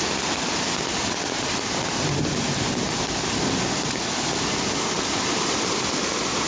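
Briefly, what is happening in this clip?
Steady hiss of water after heavy rain: rainwater running and dripping.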